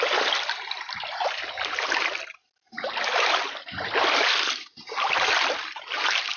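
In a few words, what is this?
wading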